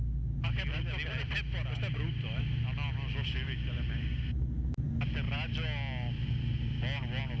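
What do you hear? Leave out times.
Alisport Yuma ultralight's engine and propeller running steadily, heard inside the cockpit.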